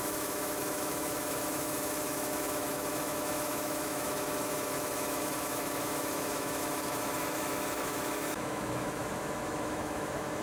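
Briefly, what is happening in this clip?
Engine running steadily with an even hum, under a hiss of gravel pouring off a conveyor chute into a barge's hold.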